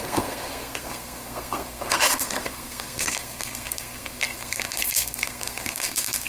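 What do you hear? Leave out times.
Foil trading-card booster pack wrapper crinkling and tearing as it is picked at and pulled open by hand.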